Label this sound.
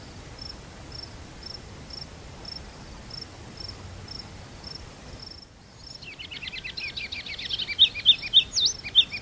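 cricket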